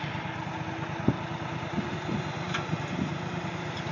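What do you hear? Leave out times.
John Deere 9560R four-wheel-drive tractor and S670 combine running side by side while the combine unloads grain into the cart: a steady engine hum with a few sharp knocks.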